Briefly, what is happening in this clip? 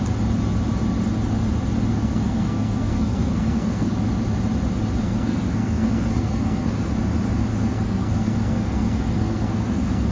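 Boeing 777-300ER's GE90 engines heard from inside the passenger cabin as a steady low drone with a faint whine over it.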